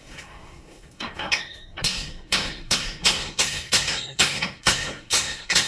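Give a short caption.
Hammer blows on a steel chisel, knocking out old, crumbly brickwork.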